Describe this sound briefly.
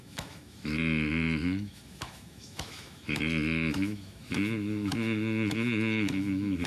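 A man hums deeply and rhythmically, in short low phrases with pauses.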